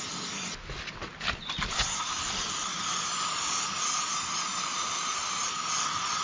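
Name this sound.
sprayer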